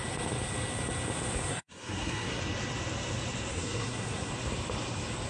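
Seasoned meatloaf slices sizzling in oil in a frying pan: a steady crackling hiss with a few small pops. The sound cuts out for an instant about one and a half seconds in.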